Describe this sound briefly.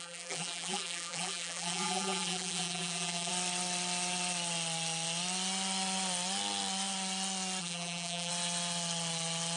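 Ported 70cc-class two-stroke chainsaw, revved up and down several times.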